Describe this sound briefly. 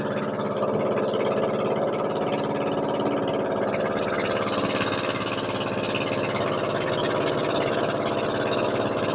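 Motorboat engine running steadily while the boat is under way, a continuous drone with rushing hiss on top.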